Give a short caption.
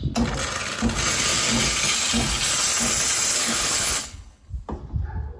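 Saeco SE50 espresso machine's steam wand opened into the air.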